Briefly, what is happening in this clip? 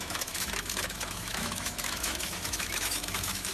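Industrial crusher or shredder running with a steady low hum while it breaks material apart, giving a dense, continuous crackle of cracking and splintering.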